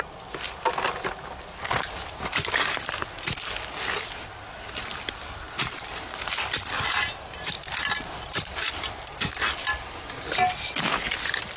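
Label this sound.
pick-hoe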